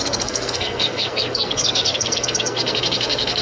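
Small birds chirping and trilling: many quick, high chirps that sweep up and down, and two fast runs of repeated notes, over a steady low hum and hiss.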